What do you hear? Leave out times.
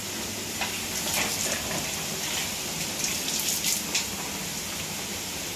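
Water splashing and dripping into a steel bucket as a cow's udder and teats are washed by hand.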